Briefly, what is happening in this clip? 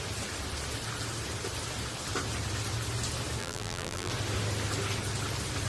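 Steady rain falling on broad leaves, with individual drops ticking sharply now and then.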